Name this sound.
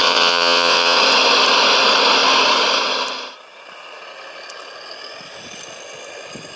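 RC truck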